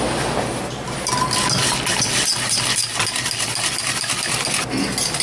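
Wire whisk beating milk, egg yolk and spice mixture in a stainless steel saucepan, its wires clicking rapidly against the sides of the pan. The clicking starts about half a second in, after a softer swishing.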